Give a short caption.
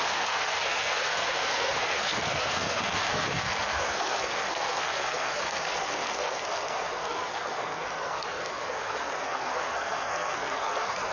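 Shallow creek water babbling steadily over rocks and stones.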